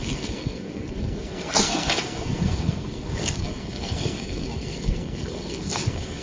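Wind rumbling on the microphone over running river water, with a few short splashes as a cast net is hauled in by its rope and pulled through the water at the bank.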